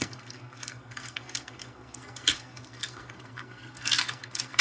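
Small metallic clicks and clinks of wire terminals being pulled off a telephone ringer's connections and the brass bell parts being handled, with one sharp click about halfway and a quick rattle of clicks near the end.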